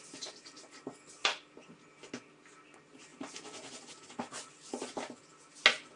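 Thin wooden rolling pin rolling out stacked sheets of floured yeast dough on a silicone mat, giving soft scattered clicks and taps as the pin and hands move, with a few sharper clicks, the loudest about five and a half seconds in.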